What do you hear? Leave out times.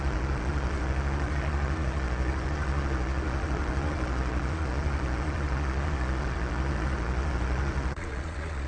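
A vehicle engine idling steadily with a low, even hum.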